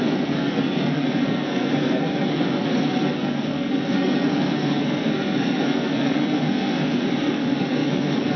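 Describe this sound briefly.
Fire engine's pump running steadily under load, a constant engine drone mixed with the rush of a fire hose spraying water onto a truck.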